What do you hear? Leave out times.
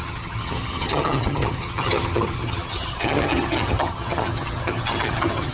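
CNG-powered Autocar ACX automated side-loader garbage truck running with a steady low rumble while its Rapid Rail arm lifts and dumps wheeled trash carts, with scattered clanks and knocks throughout.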